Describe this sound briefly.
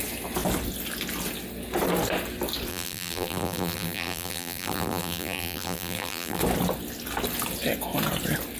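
Cheese-sauce-coated corkscrew pasta being stirred in a disposable aluminium foil pan: wet squelching with irregular scrapes and taps of the spoon against the foil.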